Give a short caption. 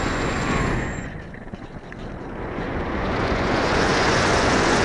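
Airflow rushing over the onboard camera microphone of an RC Easy Glider in flight.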